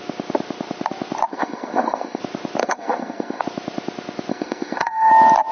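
Air rifle shot about four and a half seconds in: one sharp crack, followed at once by a short squeal. Before it runs a fast, even ticking with a few scattered clicks.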